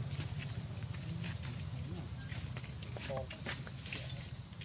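A steady, high-pitched chorus of insects chirring without a break, over a steady low rumble.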